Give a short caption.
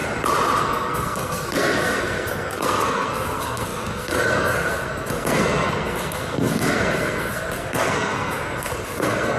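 A long pickleball rally.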